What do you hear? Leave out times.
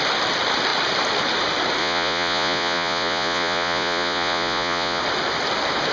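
Alpine river water running over a stony bed.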